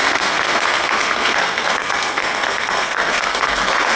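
A roomful of people clapping, a standing ovation: dense, steady applause made of many individual claps.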